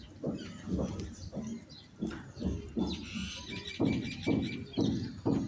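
Alexandrine parakeet calling: a regular run of short calls, about two a second, that grow louder about three and a half seconds in, with a high chirping trill just before.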